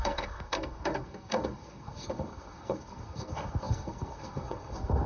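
Phillips screwdriver working a screw out of a plywood door panel: faint, irregular small clicks and scrapes of the tip in the screw head, with light knocks against the wood.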